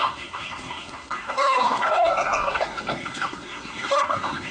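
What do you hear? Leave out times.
A large flock of desi (gavran) chickens clucking and calling all at once.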